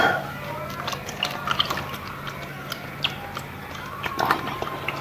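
Baking soda being stirred into water in a clear plastic tub: faint, irregular taps and scrapes of a thin stirring stick against the plastic, with small liquid sounds.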